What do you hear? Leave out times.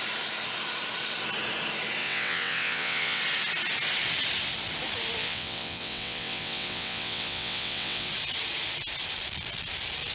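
Compressed air blowing off through the open outlet valve of an ET-Compressors SD-390T diesel screw compressor, a loud steady hiss over its Cummins 6BT5.9 diesel engine running under load.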